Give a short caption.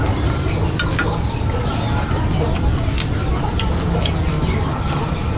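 Outdoor ambience: a steady high-pitched insect drone.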